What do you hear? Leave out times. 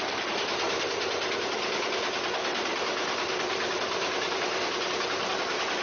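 Starchl U-1200 drum wood chipper running under load, chipping logs with a loud, steady rushing noise and a steady hum.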